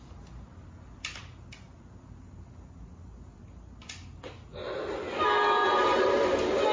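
O gauge model Amtrak Genesis diesel locomotive's onboard sound system playing its horn. After a quieter stretch with a few faint clicks, the horn sounds about four and a half seconds in as a long chord blast, breaks briefly, and sounds again near the end.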